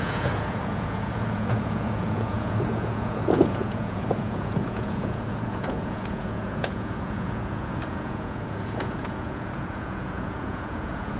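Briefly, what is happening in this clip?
Tigercat log loader's diesel engine running steadily while its boom and grapple handle tree-length pine logs.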